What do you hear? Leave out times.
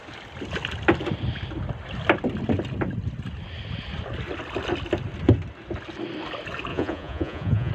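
Wind rumbling on the microphone over water sloshing around a small paddled outrigger boat, with frequent short knocks and rustles as a wet fishing net is pulled in over the side and piled in the hull.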